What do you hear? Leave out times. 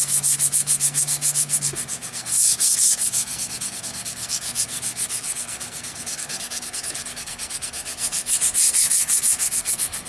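Sandpaper backed by a block rubbed back and forth on a wooden rifle stock, sanding over the edge of the checkering.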